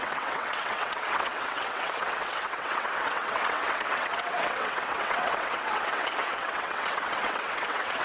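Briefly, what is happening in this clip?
Audience applauding steadily after a jazz tentet performance.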